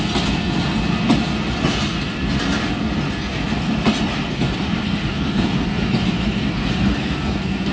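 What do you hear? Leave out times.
A Pakistan Railways passenger train passes slowly on the platform track.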